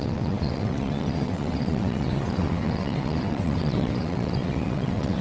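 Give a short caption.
Outdoor background noise.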